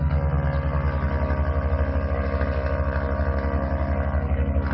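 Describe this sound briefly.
Motorcycle engine running at a steady pitch with a fast, even pulse, held on the throttle to spin the rear tyre in a smoking burnout.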